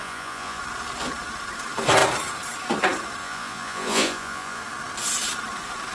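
Small objects being handled by hand: a few separate short clicks and knocks spread over several seconds, with one brief hiss near the end, over a faint steady hum.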